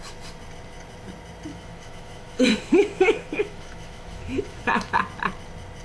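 Laughter in two short bouts, about two and a half seconds in and again about four and a half seconds in.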